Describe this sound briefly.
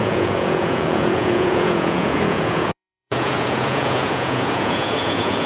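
Road traffic driving through a flooded street: a vehicle engine hums over a steady wash of rushing floodwater and rain.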